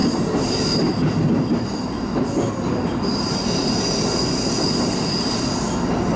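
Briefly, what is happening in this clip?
Train running on rails with a steady rumble.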